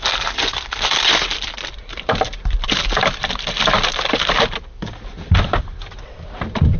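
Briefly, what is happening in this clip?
Plastic food packets crinkling and rustling as someone rummages through a small fridge.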